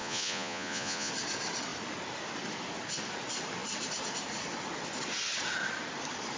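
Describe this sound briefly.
Coloured pencil (Arteza Expert) scratching faintly on colouring-book paper in quick short shading strokes, with a few sharper ticks between runs of strokes.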